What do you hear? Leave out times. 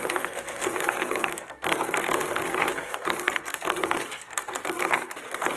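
Electric printing calculator clattering as its keys are punched and its print mechanism prints entries onto the paper tape: quick runs of mechanical clicks with short breaks between them.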